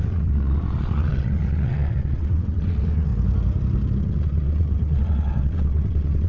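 ATV engine running at low revs, a steady low rumble.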